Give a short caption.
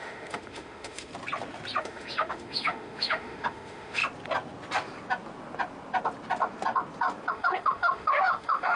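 Chukar partridges calling.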